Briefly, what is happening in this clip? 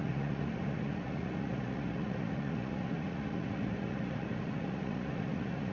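Steady low machine hum with a faint hiss, unchanging throughout.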